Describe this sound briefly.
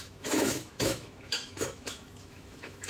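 Close-up eating sounds of a person eating a chicken leg: wet sucking, smacking and chewing as meat is pulled off the bone, in short, irregular sounds.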